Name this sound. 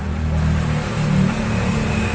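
metal parts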